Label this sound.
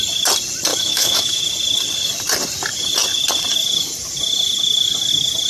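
insect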